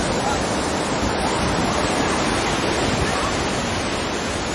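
Baltic Sea surf washing in with a steady, even rush, with some wind.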